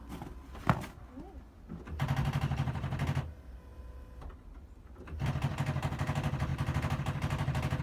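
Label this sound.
starter solenoid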